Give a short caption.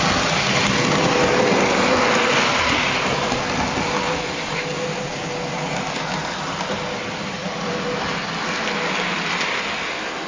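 OO gauge model locomotive running on the layout: the small electric motor's steady whine over the rattle of its wheels on the track, rising and falling in loudness.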